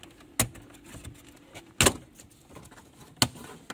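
Plastic dash trim strip on a Holden VE Commodore being pulled off, its retaining clips letting go with three sharp clicks. The loudest click comes about two seconds in.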